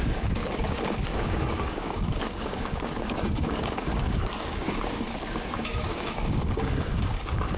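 A mountain bike rolling downhill on a dirt trail, with wind buffeting the microphone and frequent short rattles and knocks from the bike and tyres over rough ground.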